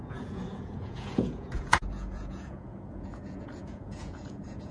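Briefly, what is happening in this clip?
Sandpaper sheets being handled, rubbed and wrapped around a wooden dowel: soft rustling and rubbing, with a few sharp taps.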